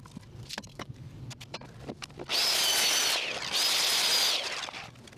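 Handheld circular saw cutting through a 2x6 board in two short passes of about a second each, the motor whining high over the noise of the blade in the wood. Light knocks and clicks of the board and saw being handled come before the cuts.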